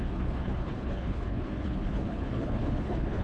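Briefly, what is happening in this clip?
Steady road and wind noise from a moving car: tyres on pavement and air rushing past, with a low rumble and no sudden events.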